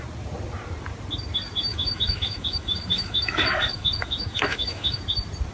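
A bird singing a quick, even run of short high chirps, about four or five a second, for roughly four seconds. About four and a half seconds in, a single sharp click, as of metal scissors being set down on the wooden table.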